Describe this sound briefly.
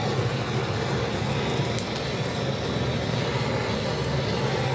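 Handheld gas blowtorch burning steadily with a loud, even rushing sound as its flame singes the skin of a plucked chicken.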